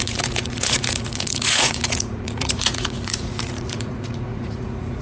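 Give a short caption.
A foil baseball card pack wrapper (2021 Topps Update) being torn open and crinkled by hand.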